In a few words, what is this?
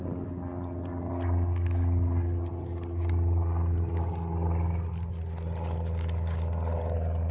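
engine drone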